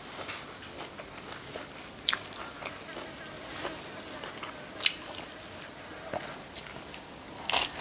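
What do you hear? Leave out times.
Close-miked eating: a person chewing handfuls of rice with crisp fried fish and chili paste, with irregular sharp crunches and wet mouth clicks scattered throughout.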